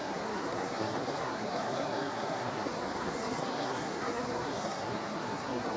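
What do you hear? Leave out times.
Steady rush of flowing river water, with small birds chirping faintly now and then.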